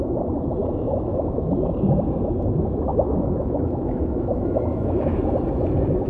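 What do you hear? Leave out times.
Muffled underwater noise through a waterproof camera housing.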